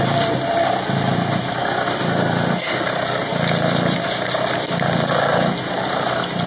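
Maine Coon kitten purring, a low buzz that swells and fades in an even rhythm with each breath in and out, while it is being bathed. Two brief clicks stand out, the louder one a little under three seconds in.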